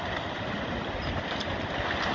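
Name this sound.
wind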